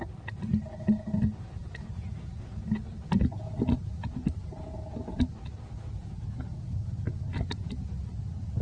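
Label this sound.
monkey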